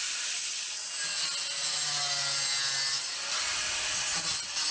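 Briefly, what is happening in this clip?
Corded angle grinder grinding away the steel C-channel crossmember under a box truck's floor, a continuous harsh whine that dips and recovers in pitch as the disc bites into the metal.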